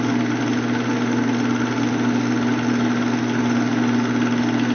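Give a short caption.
Film projector running with a steady, unchanging mechanical hum and drone, as old silent home-movie footage is played back.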